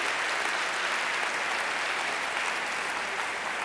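A large auditorium audience applauding, a dense, steady clapping from many hands.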